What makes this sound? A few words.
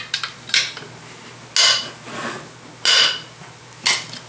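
ratchet wrench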